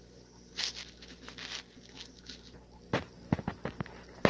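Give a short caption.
Paper and cardboard packaging being handled and opened by hand.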